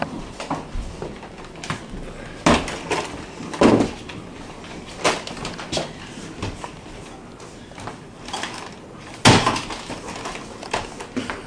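A handful of sharp knocks and thuds from objects being handled and bumped, with softer rustling and handling noise in between; the loudest knock comes near the end.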